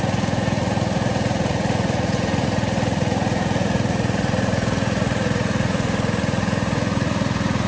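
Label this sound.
engine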